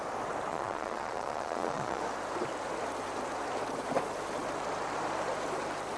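Shallow rocky mountain stream rushing steadily over stones as reindeer wade across, with one short knock about four seconds in.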